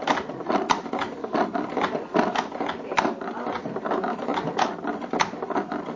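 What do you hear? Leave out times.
Lego single-piston engine model running.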